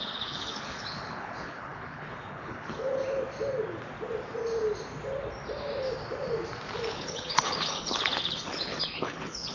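Small songbirds chirping and trilling, with a pigeon cooing in a low, repeated phrase from about two and a half to six and a half seconds in. The chirps grow busier near the end.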